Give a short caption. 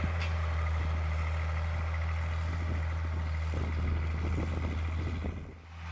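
Ford 7810 III's 6.6-litre six-cylinder diesel engine running steadily under load, pulling a disc harrow through the field.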